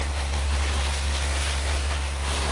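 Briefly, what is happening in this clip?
Hay rustling as it is handled and spread in a chicken coop, coming and going in stretches, over a steady low hum.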